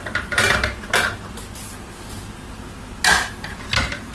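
Sharp metal knocks and clicks from a hand-operated metal falooda press as it is gripped and its plunger worked. There are about four knocks, the loudest about three seconds in.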